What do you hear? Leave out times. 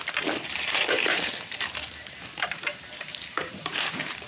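A clear plastic bag crinkling in the hands.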